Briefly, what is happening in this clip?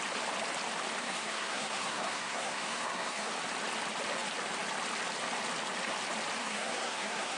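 Rushing water of a fast-flowing river tumbling over rocks.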